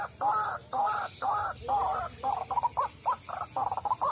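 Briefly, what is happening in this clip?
White-breasted waterhen (ruak-ruak) calling.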